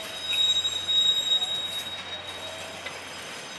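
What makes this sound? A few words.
train wheels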